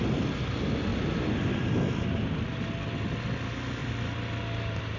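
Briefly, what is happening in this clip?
Small motorbike engine running at low speed, its hum rising and falling.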